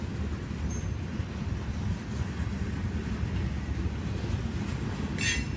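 Freight train of covered hopper cars rolling past at close range, a steady low rumble of wheels on rail. A brief high-pitched squeal cuts in about five and a half seconds in.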